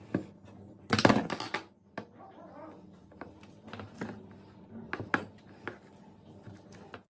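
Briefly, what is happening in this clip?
Pliers and small slingshot parts being handled: irregular clicks, scrapes and rustles.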